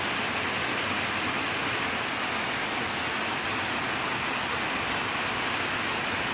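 Heavy rain pouring steadily, a dense even hiss of drops falling on the ground and leaves.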